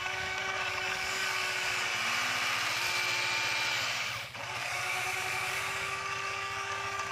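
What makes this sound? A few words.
toy excavator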